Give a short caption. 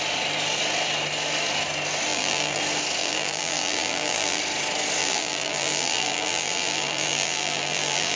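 Rod chamfering machine running steadily: its electric motor hums under a dense mechanical hiss as the chain conveyor carries steel rods through, with a regular light clicking throughout.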